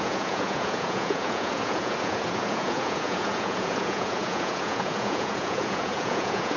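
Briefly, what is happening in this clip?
Shallow rocky stream running over stones and small cascades: a steady rush and splash of water.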